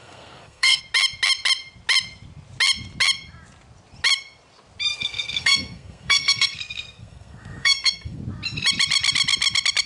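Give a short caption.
Masked lapwing giving very loud, strident calls in a threat display over its nest: a string of sharp single calls.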